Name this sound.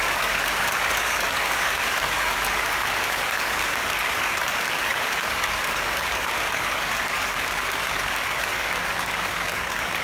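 crowd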